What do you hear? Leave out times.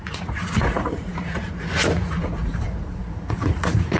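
A paper slipcover rubbing and sliding off a hardcover book, with scattered taps and paper rustles.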